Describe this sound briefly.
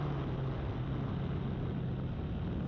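Drone's electric motors and propellers running steadily in flight, heard from its onboard camera, their pitch shifting a little now and then as it manoeuvres.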